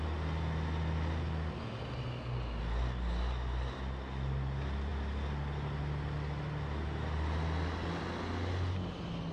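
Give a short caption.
Semi truck's diesel engine running as the tractor-trailer rolls along, with road and trailer noise; the engine note steps up and down several times.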